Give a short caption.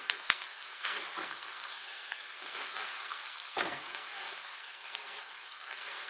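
Meat and vegetables sizzling in a frying pan, with a wooden spoon scraping and knocking against the pan as it is stirred.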